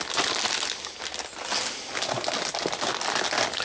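Clear plastic bags of model-kit parts crinkling and rustling as hands lift them and pull them out of a cardboard box, a continuous uneven crackle with many small sharp clicks.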